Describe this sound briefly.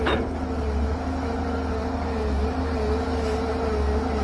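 Excavator's diesel engine running steadily, its note wavering a little, with four sharp knocks.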